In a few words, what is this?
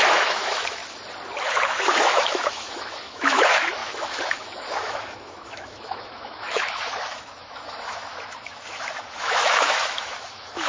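water waves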